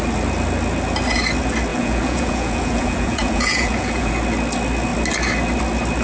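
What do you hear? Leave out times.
A metal fork clinks and scrapes against a ceramic plate a few times as food is scooped up, along with soft chewing sounds, over a steady low hum.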